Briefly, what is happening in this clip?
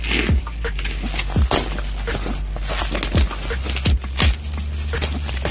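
Bubble wrap crinkling and crackling as it is slit open with a snap-off utility knife and pulled apart: a run of short, sharp crackles.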